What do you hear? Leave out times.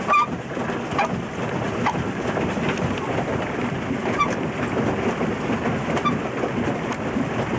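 Pedal boat being pedalled across the water, its paddle wheel churning a steady splashing rush.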